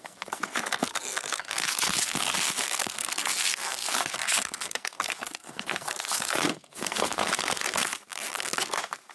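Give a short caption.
Crinkly plastic packaging being crumpled and torn as a stuck toy launcher is worked free of it.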